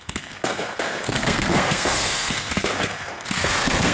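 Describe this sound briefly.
Consumer 1.4G fireworks firing in a rapid barrage of launches and aerial bursts.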